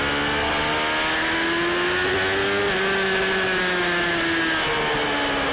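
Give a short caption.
Kawasaki ZXR400 inline-four engine heard onboard on a racetrack.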